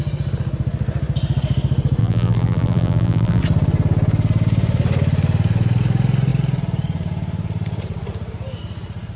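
A passing motor vehicle's engine, a low rapid pulsing that grows louder to a peak around the middle and then fades away.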